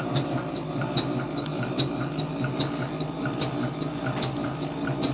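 Scale-model duplex Corliss tandem compound steam engine running, ticking evenly about two to three times a second over a steady low hum.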